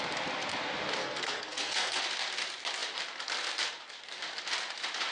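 Plastic vacuum-bagging film crinkling and crackling as it is handled, in irregular bursts, after a steady hiss for about the first second.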